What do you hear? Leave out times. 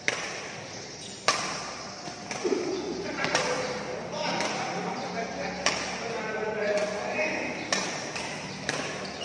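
Badminton rackets hitting a shuttlecock back and forth in a fast drive rally.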